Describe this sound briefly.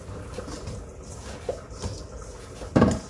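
Hands kneading soft flour-tortilla dough in a stainless steel bowl.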